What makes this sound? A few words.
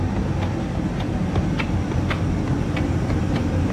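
footsteps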